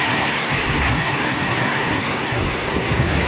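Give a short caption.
Ocean surf breaking on a rocky reef, its foam washing over the rocks in a steady rushing wash.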